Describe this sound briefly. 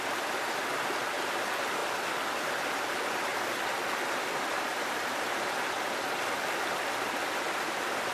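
Shallow rocky stream running and splashing over small cascades between boulders: a steady rush of water.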